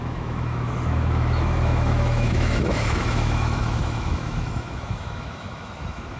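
Wright StreetLite single-deck bus's diesel engine running as the bus passes close by and drives away, a low hum that swells to its loudest about halfway through and then fades.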